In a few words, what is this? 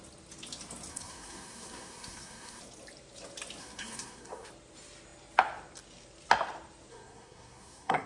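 water tap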